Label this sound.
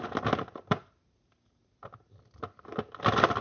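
microphone rubbing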